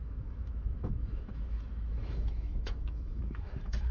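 A car door's latch and handle being worked, a few short sharp clicks about a second in, near three seconds and at the end, over a steady low rumble.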